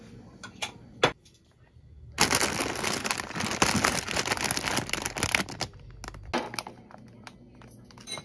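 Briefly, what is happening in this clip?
Kitchen cooking sounds.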